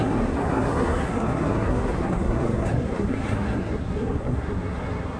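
Wind buffeting the microphone of a rider on a Honda Activa 6G scooter at road speed, over a steady rush of road and engine noise.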